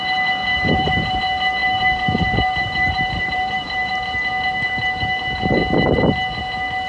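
Dutch level-crossing warning bell ringing rapidly as the barrier arms lower, most of it stopping near the end once the barriers are down. A few short low rushes break in, the loudest about five and a half seconds in.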